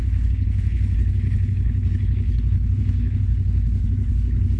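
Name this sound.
motorcycle engine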